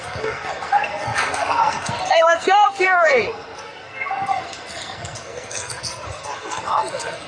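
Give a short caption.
Basketballs bouncing on a hardwood gym floor during play, with people's voices calling out across a large multi-court gym.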